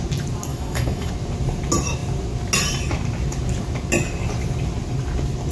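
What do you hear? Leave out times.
Metal fork clinking and scraping against a plate while eating, in scattered sharp taps, a few of them ringing briefly.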